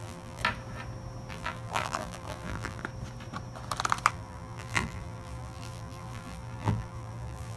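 Hands handling a zippered sunglasses case and the plastic-wrapped microfiber cleaning cloth inside it: scattered light clicks and crinkling of the plastic wrapper. The loudest flurry comes about three and a half seconds in.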